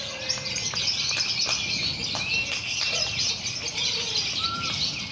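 Many lovebirds chattering together in a dense, unbroken high chorus, the sound of a lovebird singing contest, with a few clearer whistled notes gliding over the top.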